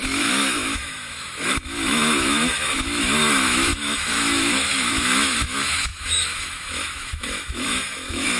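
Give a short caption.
Motocross bike engine, heard from a camera mounted on the bike, revving up and dropping back again and again as it is ridden, with a steady rushing noise over it.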